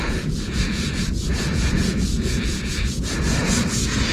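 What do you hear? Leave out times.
A climber's hands and rubber-soled shoes rubbing and scraping on rough sandstone while climbing, in a run of short, fairly even scrapes, over a steady low rumble of wind on the microphone.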